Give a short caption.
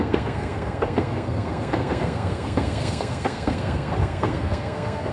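A long goods train of four-wheeled wagons and tank wagons rolling past, its wheels clicking and clattering over the rail joints with a steady rumble underneath.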